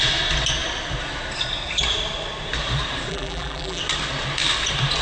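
Badminton rally on an indoor court: sharp racket-on-shuttlecock hits at irregular intervals of a second or so, mixed with squeaks of court shoes on the floor.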